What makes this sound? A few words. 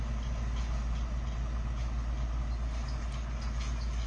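engine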